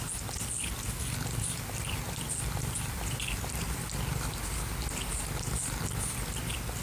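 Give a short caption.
A cat purring close up, a steady low rumble, with many small wet clicks and smacks as it licks a person's lips and nose.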